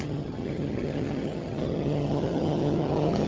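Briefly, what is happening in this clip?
Surf breaking and washing up a sandy beach, with wind buffeting the microphone.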